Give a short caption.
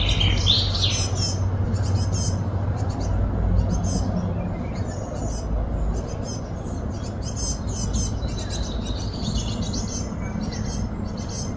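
Wild birds chirping and calling throughout.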